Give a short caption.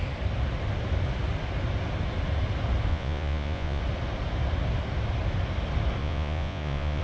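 Rushing water of the Niagara River rapids and the Horseshoe Falls, a steady loud wash, with wind buffeting the microphone as a low rumble.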